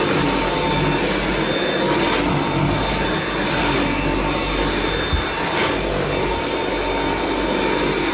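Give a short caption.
Dyson V7 cordless stick vacuum running on carpet: a steady rush of air with a constant whine as the floor head is pushed back and forth, with a few light clicks.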